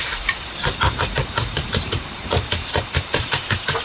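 Quick, sharp strokes of a small hand blade against a cork branch, about six a second, starting about half a second in after a short pause: bark being chopped and stripped from the end of the branch.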